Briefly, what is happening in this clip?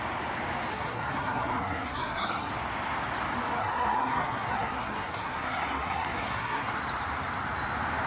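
Steady noise of motorway traffic.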